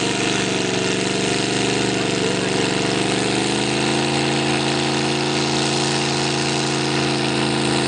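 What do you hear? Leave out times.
A vehicle engine running steadily.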